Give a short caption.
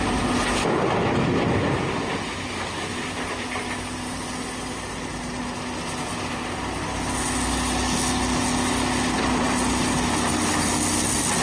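Komatsu PC450LC hydraulic excavator's diesel engine running steadily under working load.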